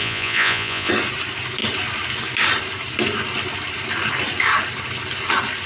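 Spatula scraping and stirring chicken liver masala in a black iron kadai: about eight scrapes over a steady sizzle of frying. This is the bhuna stage, the masala being stir-fried until it colours.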